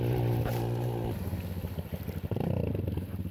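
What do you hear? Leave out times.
Enduro dirt bike engine running at steady revs.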